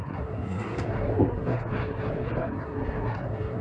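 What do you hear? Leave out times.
Konstal 803N tram running along street track, heard from the driver's cab.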